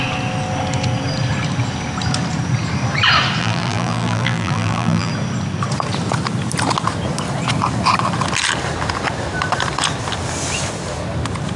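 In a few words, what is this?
stream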